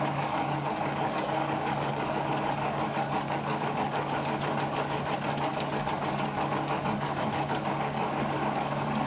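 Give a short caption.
Wheeled tractor driving a chain trencher: the diesel engine runs steadily under load over the rapid clatter of the digging chain cutting soil.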